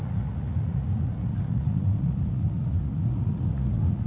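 Jet airliner's engines at high thrust for takeoff, heard from a distance as a steady deep rumble that grows slightly louder.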